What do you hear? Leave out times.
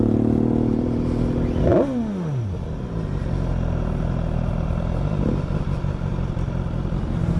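Motorcycle engine and wind noise heard from the rider's own bike: pulling away slowly.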